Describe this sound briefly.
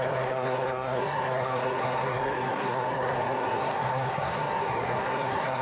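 Truck-mounted hydraulic loader crane working as it lifts a concrete septic tank: the truck engine and hydraulic pump run with a steady whine.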